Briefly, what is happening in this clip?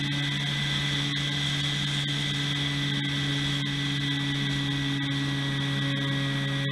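A plane's motor and propeller running at a steady speed, heard close up from a camera on board the plane in flight: a constant hum with a high whine above it, over rushing noise.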